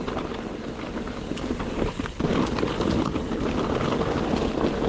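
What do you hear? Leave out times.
Mountain bike being ridden over a rough dirt trail: steady tyre and wind noise on the handlebar camera's microphone, with frequent sharp knocks and rattles as the bike hits bumps.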